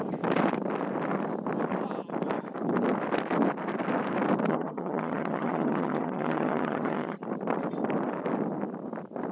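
Wind buffeting the camera's microphone: a loud, uneven rumbling rush that swells and dips throughout.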